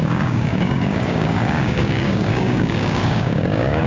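Several dirt bike engines revving hard on a motocross track, their pitch rising and falling as the riders throttle over the jumps.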